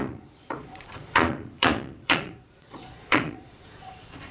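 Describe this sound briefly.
Hammer striking the wooden handle of a chisel again and again, the chisel cutting into the edge of a wooden plank.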